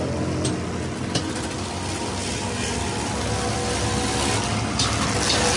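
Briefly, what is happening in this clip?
A motor engine running steadily, with a few light knocks.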